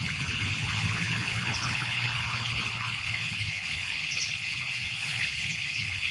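Lake shore ambience: water lapping steadily, under a low hum that is strongest in the first half.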